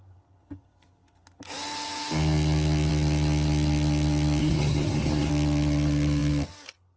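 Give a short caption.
Abrasive blasting in a sandblasting cabinet.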